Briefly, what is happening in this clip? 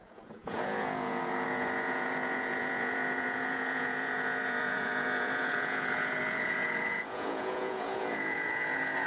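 Electric woodworking power tool running and cutting wood, a steady high motor whine that stops briefly and starts again a few times.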